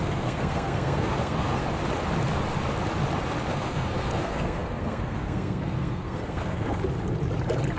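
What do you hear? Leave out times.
Calm sea waves lapping and washing in a steady, gentle wash of water.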